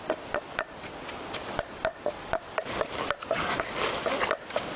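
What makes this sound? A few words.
knife chopping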